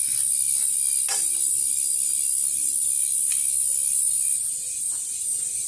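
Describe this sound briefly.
Insects buzzing steadily at a high pitch.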